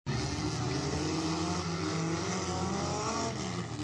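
Engines of several figure-eight race cars running hard together, loud and continuous, their pitch wavering and rising as they rev.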